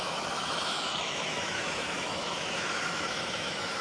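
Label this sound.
gas torch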